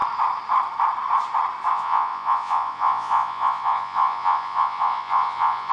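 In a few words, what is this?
model locomotive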